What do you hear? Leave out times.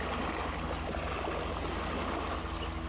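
River water lapping and trickling at the bank, with a steady low motor hum throughout.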